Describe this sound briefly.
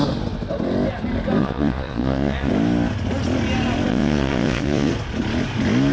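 Enduro motorcycle engine heard from the rider's helmet, revved in repeated short bursts.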